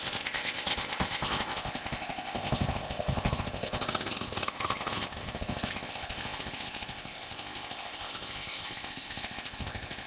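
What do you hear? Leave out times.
Trial motorcycle engine running at low speed over rough ground, its note rising and falling in short surges with the throttle.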